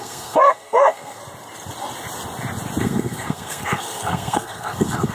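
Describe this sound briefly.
Dogs barking at cattle across a fence.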